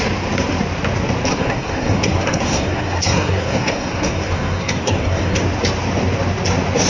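Close-miked chewing of a mouthful of soft instant noodles: a run of small wet mouth clicks and smacks, with one sharper click about three seconds in. Near the end a noisy slurp of noodles starts.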